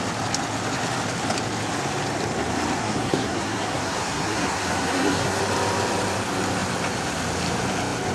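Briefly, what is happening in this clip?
Yamaha Enduro two-stroke outboard motors on wooden water taxis running, one boat pulling away under power, heard as a steady wash of engine and churning water.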